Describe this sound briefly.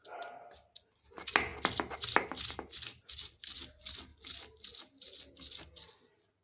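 Stone on stone grinding.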